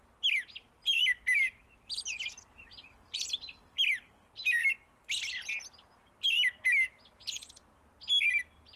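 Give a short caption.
A small songbird chirping over and over.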